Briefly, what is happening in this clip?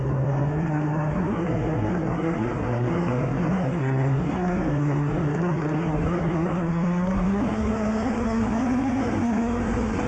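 Snowmobile engine running loud, revving up.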